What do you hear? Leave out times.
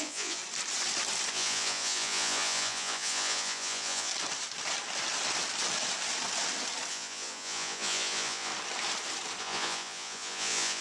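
Crumpled brown kraft packing paper crinkling and rustling continuously as a pig roots through it and shoves it around her nest of paper and blankets.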